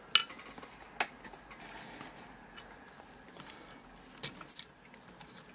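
Scattered small clicks and light knocks of the opened brass padlock and picking tools being handled and worked out of a plastic holding jig. The loudest is a sharp click with a brief high metallic ring about four and a half seconds in.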